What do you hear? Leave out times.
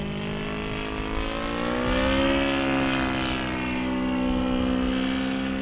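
Laser 80 four-stroke glow engine of a 1/5-scale model Fokker Eindecker in flight.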